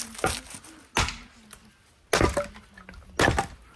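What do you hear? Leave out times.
Axe splitting firewood.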